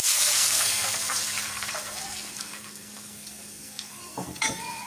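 Coconut water poured from a bowl into a pot of hot oil and fried garlic, hissing and sizzling loudly at first, then dying down over a few seconds to a faint simmer. A few light knocks near the end.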